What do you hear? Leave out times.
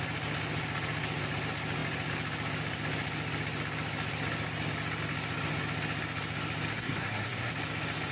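Sawmill band saw running steadily while its blade rips lengthwise through a teak log.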